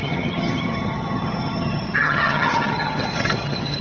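A wild turkey gobbler gobbling once, loudly, about two seconds in: a quick rattling call that fades over about a second. Small birds chirp faintly behind it.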